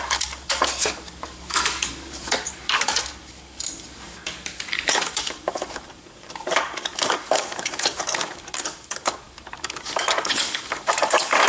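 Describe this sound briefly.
Screwdriver clicking and scraping on screws and on the metal frame and plastic parts of an Epson WorkForce inkjet printer being taken apart, with scattered light taps and rattles of parts being handled.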